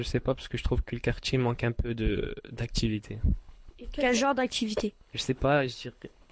Interview de Sofiane, un lycéen en stage
Roubaix, France